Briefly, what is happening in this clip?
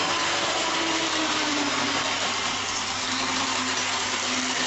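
Model railway tank locomotive running around the layout with a short train of wagons: its small electric motor whines, the pitch wavering up and down with speed, over the running noise of wheels on the track.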